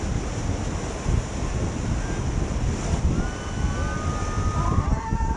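White-water rapids rushing and splashing around an inflatable raft, with wind buffeting the microphone. In the second half, rafters call out with drawn-out shouts, and a short click comes near the end.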